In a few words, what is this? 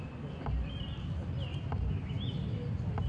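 footsteps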